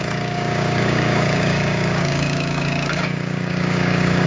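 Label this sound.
log splitter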